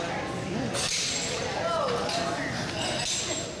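Gym hall background: faint distant voices, with two sharp clicks or knocks, one about a second in and another just past three seconds.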